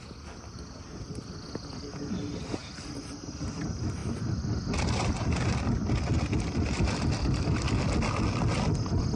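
A piece of cardboard fanned quickly back and forth over a charcoal barbecue grill to get the coals burning, pushing air in rhythmic whooshes, several strokes a second, that grow louder about four and a half seconds in.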